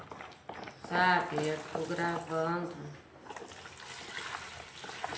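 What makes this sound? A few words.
liquid stirring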